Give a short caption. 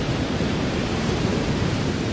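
Ocean surf washing and breaking in a steady rush that swells louder a couple of times, with some wind on the microphone.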